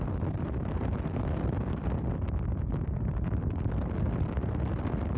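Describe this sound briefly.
Wind rushing and buffeting over a phone microphone held at the window of a moving car, mixed with road and engine noise.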